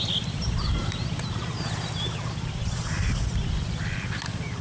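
Ducks quacking, two short calls about two and a half and three and a half seconds in, with small birds chirping and a few sharp clicks.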